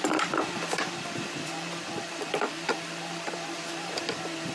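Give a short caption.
Pipe clamps being handled and set around a wooden frame: a string of sharp metallic clicks and knocks as the clamp jaws slide along the steel pipes and catch, and as the pipes are set down on the wooden bench.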